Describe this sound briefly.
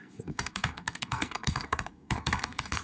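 Typing on a computer keyboard.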